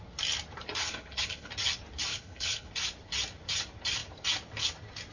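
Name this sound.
ratchet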